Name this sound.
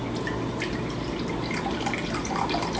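pouring liquid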